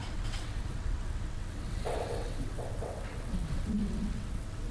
soundmap nrw: social ambiences/ listen to the people in & outdoor topographic field recordings
Cologne, Germany, 19 August 2009